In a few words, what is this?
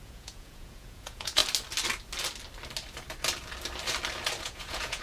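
plastic bag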